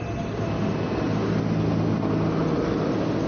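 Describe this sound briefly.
Hong Kong double-decker tram running along the street.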